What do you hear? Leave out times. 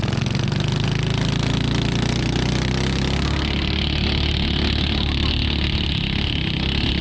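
Engine of a Thai long-tail racing boat (rua brue) running loud and steady.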